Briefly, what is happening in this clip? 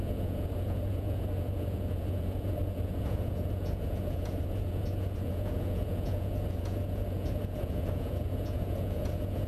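Cessna 152's four-cylinder Lycoming engine and propeller heard inside the cabin, a steady drone with a low hum that does not change, as the aircraft comes in on its landing approach.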